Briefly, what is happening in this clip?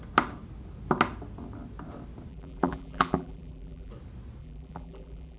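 Plastic push-buttons on a Philips Wake-up Light HF3500/01 being pressed to set the clock.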